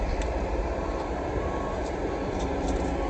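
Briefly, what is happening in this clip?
A vehicle's reversing alarm beeping at an even pace over the steady running of its engine.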